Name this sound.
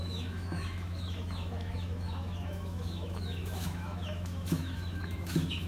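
chicks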